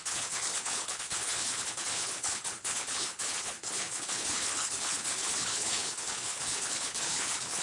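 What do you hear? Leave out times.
Ground fountain firework crackling.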